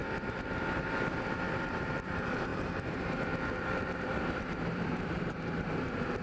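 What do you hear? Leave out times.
Kawasaki Z1000 inline-four with an aftermarket 4-into-1 exhaust, running at a steady cruise under heavy wind rush on the microphone.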